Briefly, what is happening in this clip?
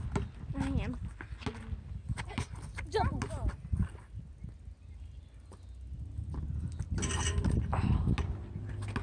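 A basketball bouncing on an asphalt court: irregular thuds throughout.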